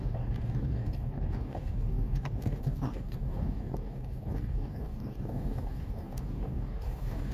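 Steady low rumble of a vehicle rolling slowly over a gravel track, heard from inside the cab, with a few small clicks and rattles.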